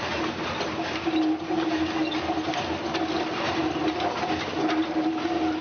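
O&K 0-8-0T narrow-gauge steam tank locomotive passing slowly with a train of empty wagons: the wheels and running gear clatter and clank over a steady, drawn-out tone.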